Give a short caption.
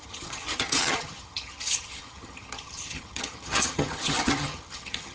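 Cats clawing and biting at packing tape on a cardboard box: scattered scratching, rustling and tape tearing off the cardboard.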